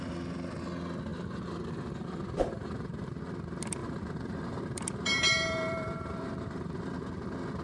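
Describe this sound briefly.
A small engine running steadily.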